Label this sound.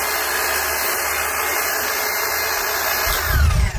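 hedge trimmer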